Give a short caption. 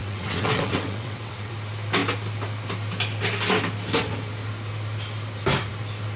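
Plastic bag crinkling and crackling as strips of food are pulled out and laid on a wooden cutting board.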